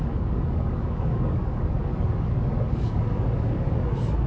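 Steady low drone of road and engine noise inside the cabin of a moving Infiniti Q50 twin turbo.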